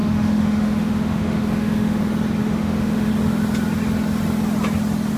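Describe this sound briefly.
Machinery of a spinning kiddie helicopter carnival ride running with a steady, even mechanical hum.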